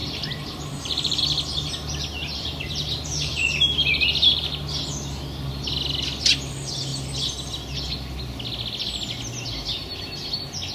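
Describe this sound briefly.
Wild songbirds singing outdoors, a continuous run of high chirps and trills.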